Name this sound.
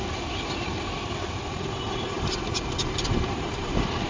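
street ambience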